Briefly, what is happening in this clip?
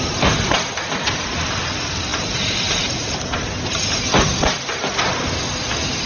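CNC multi-head stud welding machine firing studs into a sheet-metal panel.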